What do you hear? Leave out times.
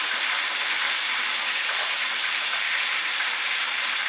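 A steady, even hiss, with a couple of faint soft knocks.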